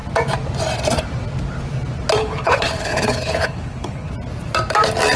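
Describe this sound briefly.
A metal spoon scraping and clinking against the inside of a tin can as blackberry pie filling is scooped out, in three short bouts.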